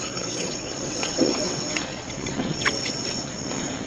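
Crickets trilling steadily as a high, thin, continuous tone, with a few faint clicks from chewing crunchy greens.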